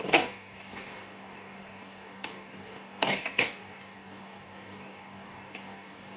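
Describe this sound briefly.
Plastic stretch wrap on a cardboard box crinkling and snapping as it is cut and pulled with a blade.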